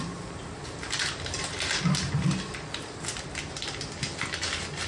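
Scattered light clicks and dry rustles of kitchen handling as bay leaves are picked up and added to a pot of boiling water, with a brief low hum of a voice about two seconds in.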